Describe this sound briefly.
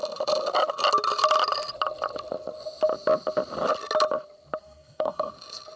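Underwater scuba sounds.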